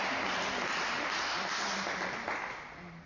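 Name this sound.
applause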